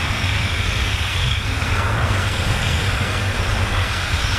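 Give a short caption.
Freefall wind rushing over a body-mounted GoPro action camera: a loud, steady buffeting roar of wind.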